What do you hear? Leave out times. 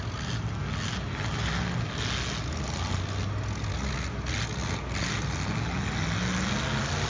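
Several demolition derby cars' engines revving hard at once, pitch climbing and falling in repeated surges as the drivers accelerate and back up.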